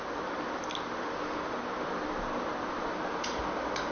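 Steady background hum and hiss with a faint steady tone, over which come a few soft clicks and squishy mouth sounds of someone eating rice and curry by hand.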